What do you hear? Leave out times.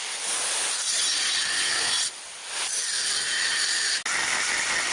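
Angle grinder with a cutoff wheel cutting through quarter-inch A36 steel plate: a loud, steady high whine and grinding hiss. The cut breaks off briefly several times, and each time the grinder spins back up with a rising whine.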